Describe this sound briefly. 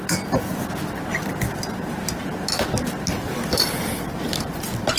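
Small metallic clicks and clinks as a screwdriver works the centre screw on the back of a round chrome motorcycle mirror, tightening the mirror head onto its stalk. The taps are irregular and spaced out.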